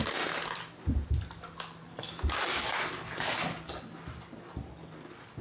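Plastic crisp packet crinkling as it is handled and crushed, in two bursts (at the start and again around two and a half seconds in), with a few dull knocks between.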